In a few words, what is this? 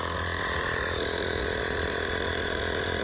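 air compressor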